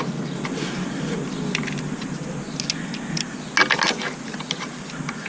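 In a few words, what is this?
hand tools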